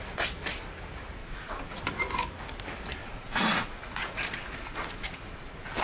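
Handling noises: a few light clicks, then a louder knock a little under three and a half seconds in, followed near the end by cloth rustling close to the microphone as a sleeved arm reaches across.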